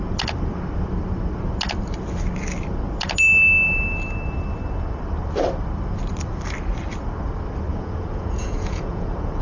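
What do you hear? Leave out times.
Metal kitchenware clicking a few times.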